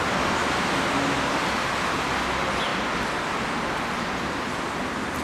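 City-centre street ambience: a steady hum of distant road traffic.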